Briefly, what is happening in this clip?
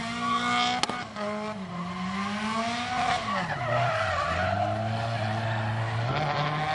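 Nissan Silvia S13 drifting: the engine revs climb and drop over and over as the throttle is worked, with the tyres squealing and skidding underneath.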